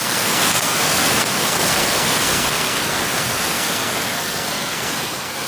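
Steady, even rushing noise with no distinct events, slowly growing quieter.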